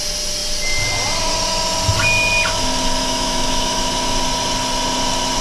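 Milling machine spindle spinning up to a steady whine as a drill bores bolt holes in a cast aluminium part. Over it runs the steady hiss of an air-blown mist coolant spray.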